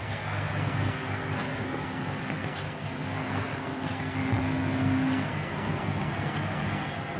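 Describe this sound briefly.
Steady low engine drone from distant motors.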